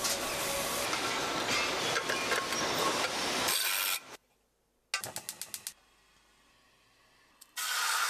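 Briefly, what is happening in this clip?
Metal frying pans being machined and finished in a factory.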